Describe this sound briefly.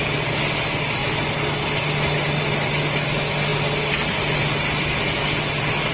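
Coil nail making machine running: a steady mechanical din with a constant low hum and a hissing, rattling top, with no breaks or changes.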